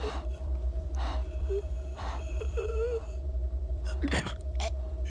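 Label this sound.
breathing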